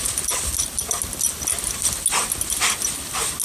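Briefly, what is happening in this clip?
Footsteps crunching in snow.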